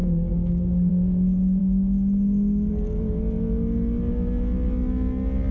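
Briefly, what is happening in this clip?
Toyota MR2's 2ZZ-GE 1.8-litre four-cylinder engine, heard from inside the car, pulling hard on track.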